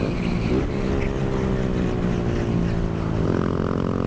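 Motorcycle engine running at a steady cruising speed, heard from the rider's seat with wind rushing past; the engine note shifts slightly about three and a half seconds in.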